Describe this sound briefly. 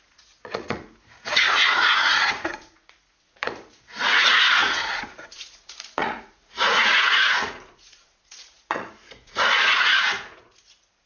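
Hand plane taking long shavings off a poplar board.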